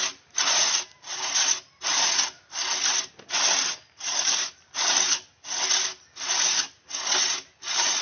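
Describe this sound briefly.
Two-man crosscut saw being pulled back and forth through a felled log, each stroke a rasp of the teeth in the wood, in a steady even rhythm.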